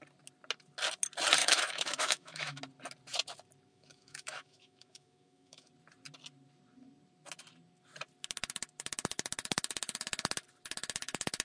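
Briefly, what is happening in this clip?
Workshop tool noise.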